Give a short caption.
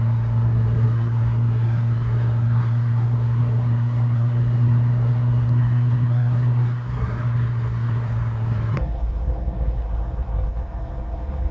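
Steady engine drone and tyre noise heard from inside a car cruising on a motorway.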